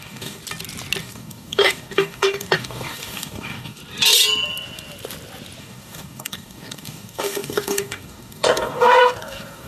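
Cast-iron Dutch oven and its lid being handled with a metal lid lifter: metal clanking on metal. A few sharp clanks about two seconds in, a loud ringing clank around four seconds, and another cluster near the end whose ring carries on for a couple of seconds, over a low crackle of the campfire.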